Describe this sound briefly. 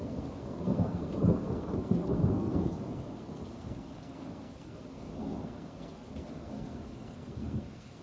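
Thunder rumbling in long rolls over steady rain.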